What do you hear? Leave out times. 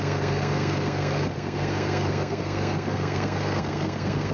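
1981 BMW R65's air-cooled flat-twin engine running steadily at road speed, with heavy wind rush over the bike-mounted microphone.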